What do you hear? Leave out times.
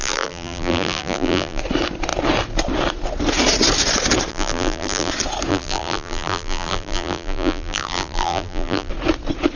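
Close-miked crunching and chewing of powdery white ice, a dense, continuous run of rapid crisp crunches with no pauses.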